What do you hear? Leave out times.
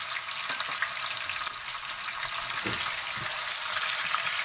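Pork belly cubes sizzling as they sear in hot oil and melted sugar in a wok, with scattered clicks and scrapes from a metal utensil stirring them.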